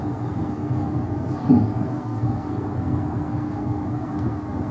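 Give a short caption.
Steady low background hum with one faint held tone.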